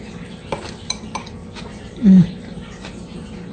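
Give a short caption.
A metal fork stirring salad in a glass bowl, with a few light clinks and clicks of fork against glass.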